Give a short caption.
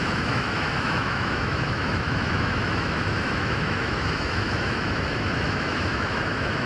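Storm waves crashing and breaking on a rocky shore in a gale, the surf a continuous loud rush, with strong wind buffeting the microphone.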